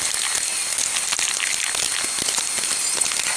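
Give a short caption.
Fast-forwarded kitchen work: a dense, continuous run of quick clicks, clatters and crackles from dishes, utensils and food being handled, over a steady high hiss.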